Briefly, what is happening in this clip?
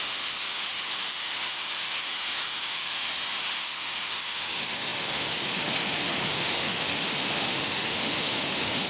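Hailstorm: a steady, dense hiss of hail and rain pelting roofs, a car and the ground.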